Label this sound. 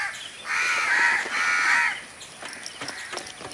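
crow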